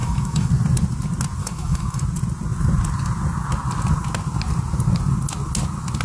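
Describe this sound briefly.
Wood fire crackling in a steel fire pit: a steady scatter of small pops.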